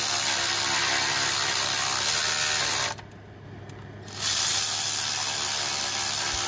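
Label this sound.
power tool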